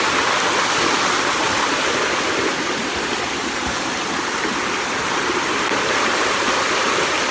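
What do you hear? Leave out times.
Steady rush of flowing stream water.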